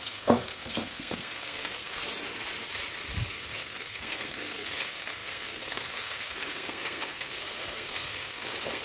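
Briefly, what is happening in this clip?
Egg fried rice sizzling steadily in a hot frying pan as it is stirred with a wooden spoon.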